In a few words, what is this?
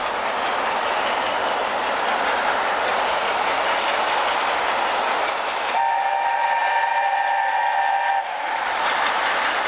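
steam train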